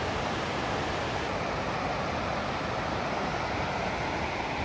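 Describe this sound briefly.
Steady rushing of water, an even hiss that holds without a break.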